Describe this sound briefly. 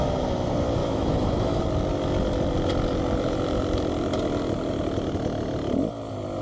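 2019 Beta Xtrainer two-stroke dirt bike engine running under way, its note rising and falling with the throttle.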